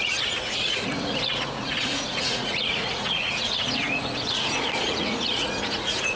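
Many small birds chirping, the loudest sound throughout. From about a second in, an acoustic guitar plays soft, held low notes in short phrases.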